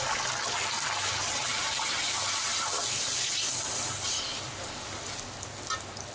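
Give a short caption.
Puri deep-frying in hot oil in a kadai.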